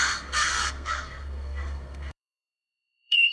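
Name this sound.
crow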